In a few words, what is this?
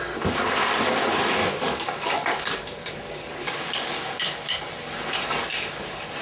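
handling noise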